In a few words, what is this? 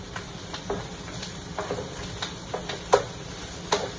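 frying pan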